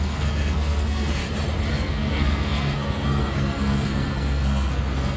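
Freight train flatcars rolling past, a steady low rumble of steel wheels on rail.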